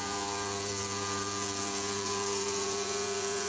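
Haas CNC mill cutting billet aluminium on a light facing pass across the top of the part, a steady whine made of several held tones from the spindle and cutter.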